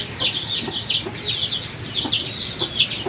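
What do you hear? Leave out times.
Chickens calling continually in a dense run of quick high chirps, with a few sharp clicks as vegetables are sliced on a boti's upright blade.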